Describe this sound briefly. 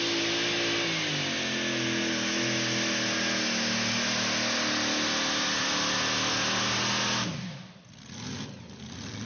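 Modified pulling tractor's supercharged engines at full throttle under load on a pull.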